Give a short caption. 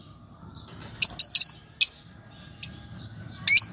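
Budgerigars chirping: a few short, sharp chirps.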